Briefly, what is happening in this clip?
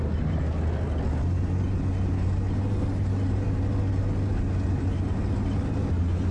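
Diesel engine of an off-road all-terrain vehicle running loud.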